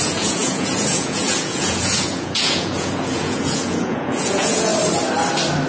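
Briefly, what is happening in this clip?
Chalk writing on a chalkboard: a run of short scratches and taps as letters are formed.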